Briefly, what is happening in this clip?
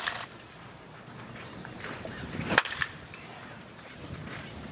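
Baseball bat hitting pitched balls in batting practice.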